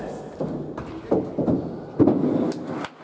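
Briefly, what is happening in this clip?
Hard pelota ball smacking off the walls and floor of an indoor court and off players' bare hands, the impacts echoing in the hall.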